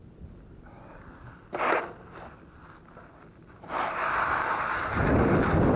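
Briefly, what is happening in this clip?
A few faint clicks and one sharp knock as the electric mountain bike is handled.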